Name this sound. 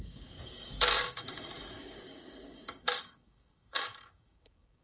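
craft tool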